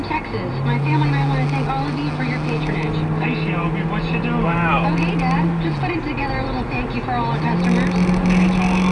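Car cabin noise at highway speed: a steady low engine and road hum that drops in pitch about five and a half seconds in and rises higher again about two seconds later. Faint talk is heard under it.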